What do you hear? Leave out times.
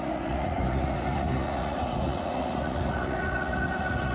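Northrop F-5 Tiger II's twin turbojet engines running on the ramp.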